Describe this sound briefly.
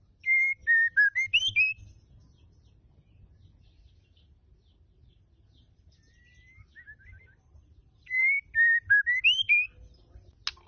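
Female white-rumped shama calling.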